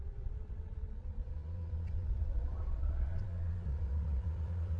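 Truck engine running while driving, heard from inside the cab: a steady low drone that grows louder about two seconds in, with a whine that steps up in pitch twice in the first second and a half.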